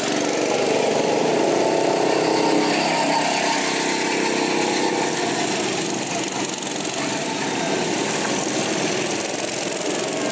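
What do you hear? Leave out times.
Small go-kart engines running steadily as karts drive round the track.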